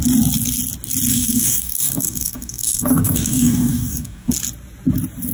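Costume jewelry being handled on a cloth-covered table: necklace chains and beads rustling and lightly clinking in several short bursts, with a couple of sharper clicks near the end.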